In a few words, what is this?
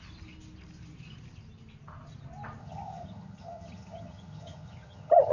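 dove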